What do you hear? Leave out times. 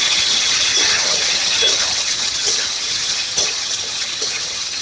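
Sliced potato and brinjal hit hot oil in a metal kadai and sizzle loudly at once.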